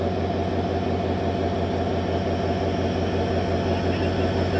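Diesel locomotive engine running with a steady low, evenly pulsing throb as it moves slowly along the platform. A burst of hissing starts right at the end.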